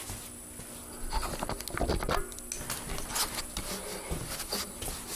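Handling noise from the camera being picked up and carried: scratching and rubbing with a cluster of sharp knocks, loudest about one and a half seconds in, then lighter taps and rustling.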